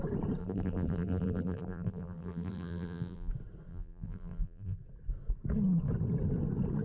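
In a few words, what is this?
scuba regulator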